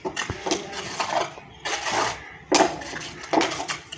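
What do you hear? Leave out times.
Mason's hand trowel scraping and smoothing wet cement, in several separate strokes.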